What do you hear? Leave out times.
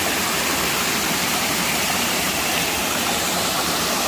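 Small mountain waterfall pouring over rocks into a shallow stream pool.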